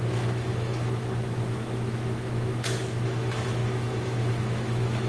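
Steady mechanical hum, like a shop fan or ventilation unit, with a single sharp click about two and a half seconds in.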